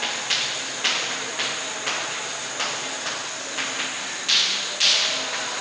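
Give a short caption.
Chalk tapping and scratching on a blackboard as words are written, an irregular string of short strokes.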